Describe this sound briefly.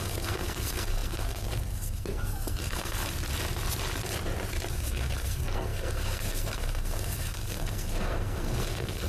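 Hands crushing a block of reformed gym chalk, pressed powder crumbling into loose chalk: a steady dry, powdery crunching and rustling.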